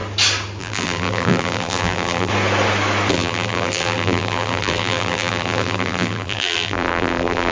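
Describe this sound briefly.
Clicks and knocks from loading a front-loading washing machine: the detergent drawer is handled and a plastic detergent bottle is set down, over a steady low hum.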